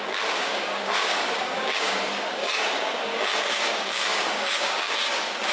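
Suzuki GSV-R 800cc V4 MotoGP racing engine running on a stand during warm-up, loud and steady with repeated short surges of revving.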